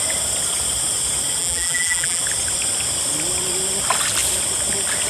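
Steady, high-pitched chorus of night insects with faint trickling water, and a single short click about four seconds in.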